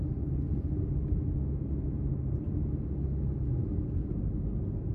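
Car driving along a road, its engine and tyre noise heard from inside the cabin as a steady, low drone with a constant hum.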